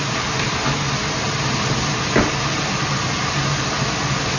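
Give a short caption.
Steady sizzling from a frying pan of sauce on a lit gas burner.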